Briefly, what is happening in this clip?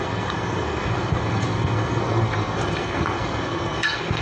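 A steel ladle stirring chicken in an aluminium pot, with a few sharp clinks of metal against the pot over a steady low hum.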